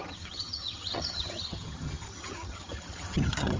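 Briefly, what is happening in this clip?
Knocks and thumps from handling gear on a plastic fishing kayak.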